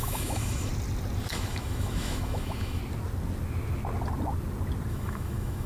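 Low, steady rumble of a fishing boat sitting on the river, with one sharp click about a second in and a few faint small ticks.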